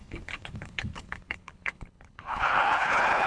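Quick footsteps, about six a second, growing fainter as someone hurries away. A bit past halfway a steady hiss with a faint held tone sets in.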